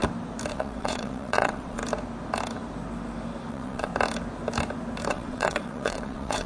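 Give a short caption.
Rotary encoder knob on a Nuclear Pioneer MCA gamma spectrometer clicking through its detents in quick irregular runs as it is turned to step the cursor along the spectrum.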